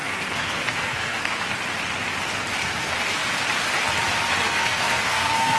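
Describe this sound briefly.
Large arena crowd applauding a skater's finished performance.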